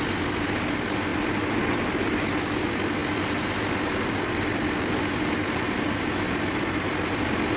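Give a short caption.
Airbrush spraying: a steady hiss of compressed air over the hum of its running compressor. The highest part of the hiss cuts out briefly a few times.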